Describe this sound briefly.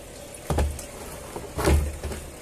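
Glass top panel of an induction cooker being fitted back onto its plastic base: a run of light knocks and clicks.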